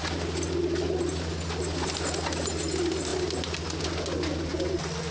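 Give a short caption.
Many Andhra tippler pigeons cooing together in a loft, a dense continuous chorus of coos, with scattered light clicks and a steady low hum underneath.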